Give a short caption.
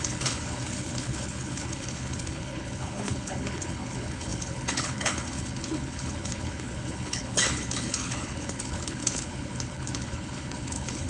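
Salmon and a round slice frying on a steel teppanyaki griddle, a steady sizzle, with a few sharp metal clinks of spatula and utensils against the griddle and plate.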